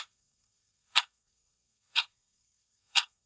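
Clock ticking, sharp single ticks evenly about a second apart over otherwise dead silence.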